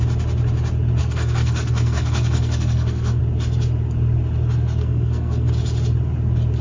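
Small paintbrush dabbing and stroking oil paint onto a stretched canvas: a quick run of light scratchy taps as white highlights go onto a painted wave's foam. A steady low hum runs underneath.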